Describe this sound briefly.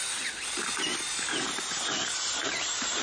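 Cordless drill spinning a paddle mixer through a dry, grainy feed mixture in a plastic bucket.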